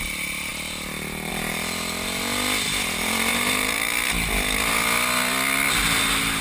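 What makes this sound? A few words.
motorcycle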